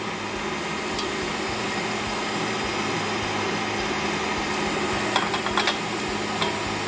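Electric stand mixer running steadily at speed, beating softened butter with powdered sugar into butter cream. A few light clinks come a little past halfway.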